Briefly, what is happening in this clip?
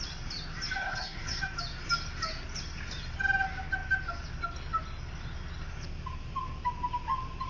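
Bird-like chirping over short piping notes from a small wind instrument.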